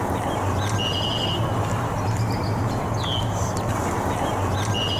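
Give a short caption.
Small birds calling over a steady low background rumble.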